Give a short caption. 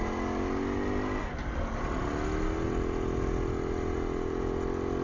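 Rajdoot 175 single-cylinder two-stroke motorcycle engine pulling under throttle.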